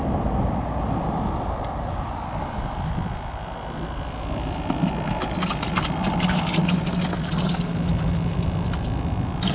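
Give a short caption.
Steady highway traffic noise with a low hum from passing vehicles.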